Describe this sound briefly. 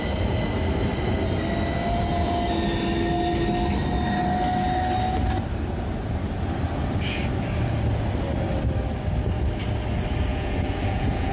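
Trams running on street track. First a modern low-floor AnsaldoBreda Sirio (M32) tram pulls away.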